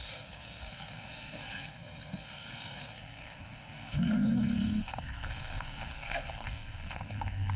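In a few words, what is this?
lion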